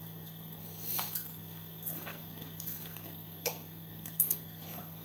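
Scattered clinks and taps of cutlery and dishes at a meal table, the sharpest about four and a half seconds in, over a steady low hum.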